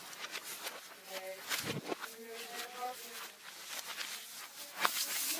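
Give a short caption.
Girls' voices played backwards, unintelligible, broken up by frequent clicks, rustles and knocks from movement.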